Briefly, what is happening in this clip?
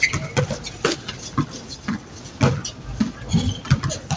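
Basketball play on an outdoor court: irregular ball bounces and brief high sneaker squeaks.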